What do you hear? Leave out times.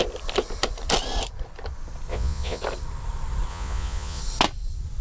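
Cordless power driver run in short spurts to back bolts out of a small engine's plastic air-filter cover and shroud, with clicks and clatter of the tool and plastic parts being handled, over a steady low rumble.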